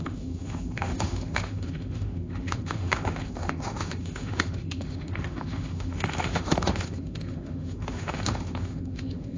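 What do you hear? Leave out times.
Clear plastic photocard binder sleeves crinkling and rustling as the pages are turned one after another.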